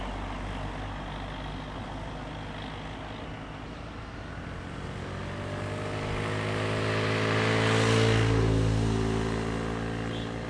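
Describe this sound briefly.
Motor vehicle engines.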